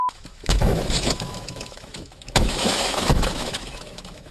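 Sledgehammer blows smashing a police car's windscreen: three heavy crashes with breaking glass, about a second in, then twice more a little past halfway. It opens on the end of a steady beep.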